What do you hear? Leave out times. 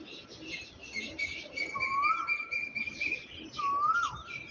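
Birds chirping and twittering throughout.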